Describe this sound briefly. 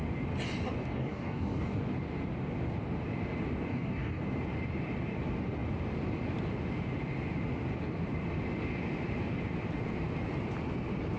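Cabin running noise of an N700 series Shinkansen at speed, heard from inside the passenger car. A steady low rumble carries a faint high steady tone, and a few brief clicks come through.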